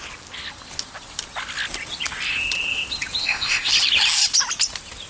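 Common starling calling: scattered sharp clicks, a short steady whistle about two and a half seconds in, then a loud rattling chatter around three and a half to four and a half seconds in.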